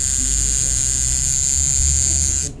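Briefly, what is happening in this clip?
Coil tattoo machine buzzing steadily as it lines a tattoo outline on skin.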